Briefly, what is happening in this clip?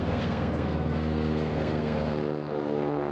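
Radial-engine WWII naval warplanes making loud low passes one after another: a steady propeller-engine drone that swells and falls in pitch as each aircraft goes by.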